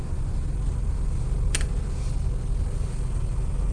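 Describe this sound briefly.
Tug's engine running, a steady low rumble heard aboard the vessel.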